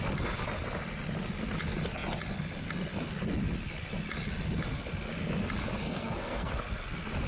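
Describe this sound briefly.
Mountain bike rolling down a dirt singletrack: a steady rumble of tyres and wind on the microphone, with frequent short clicks and rattles from the bike over bumps.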